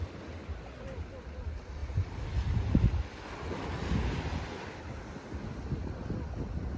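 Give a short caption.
Small sea waves washing in and drawing back over a sandy beach, with wind buffeting the microphone in gusts.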